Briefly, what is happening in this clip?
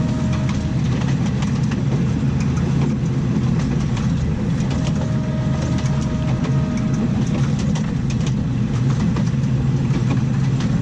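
Underfloor running gear of a diesel railcar at speed: steel wheels rolling on the rails with irregular clicks and knocks over the track, over the steady drone of the underfloor diesel engine.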